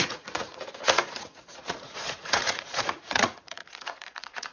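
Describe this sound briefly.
A cardboard toy box and its clear plastic blister tray being opened and handled.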